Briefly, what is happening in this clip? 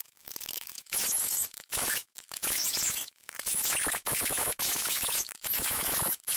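Hard orange plastic being cut and scraped out of the inside of a Nerf battery tray, a choppy, scratchy noise in short stretches broken by brief silent gaps.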